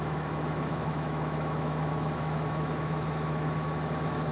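Land Rover engine and road noise droning steadily inside the cab at motorway speed, a strong low hum with a faint high whine over it.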